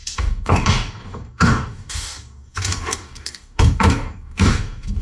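Irregular knocks, clatter and short scrapes of wood and metal as a thin wooden template is shifted into place on a mahogany bulkhead on the workbench and a metal locking C-clamp is set on its edge to hold it.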